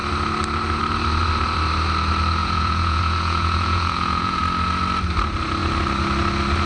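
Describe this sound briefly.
Formula Vee racing car's air-cooled Volkswagen flat-four engine running hard, heard on board, its revs rising and falling as the car is driven through the corners.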